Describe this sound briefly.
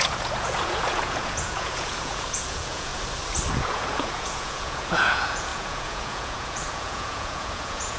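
Shallow river water running over rocks, a steady rush.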